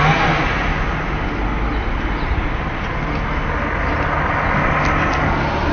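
A vehicle engine idling: a steady low hum with no speech over it.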